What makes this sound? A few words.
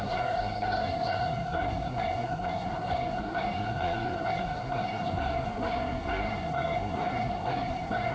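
level crossing alarm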